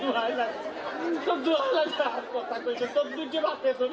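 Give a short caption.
Speech only: voices talking back and forth, at times over one another, with no other distinct sound.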